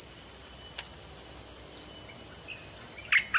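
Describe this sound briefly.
Caged bulbul singing in short bursts of quick, loud notes.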